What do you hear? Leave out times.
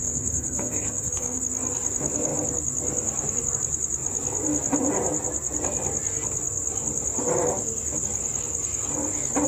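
Crickets trilling, a constant high, finely pulsing chirr that carries steadily throughout.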